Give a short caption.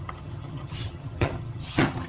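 Metal hand tools clinking and clattering as they are picked through and sorted.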